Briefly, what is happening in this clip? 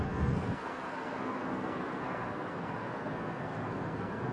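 A motor vehicle passing close by outdoors.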